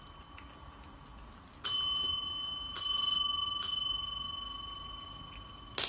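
Chrome service bell dinged three times, about a second apart, each ding ringing out and fading. A short rattle of clicks comes near the end.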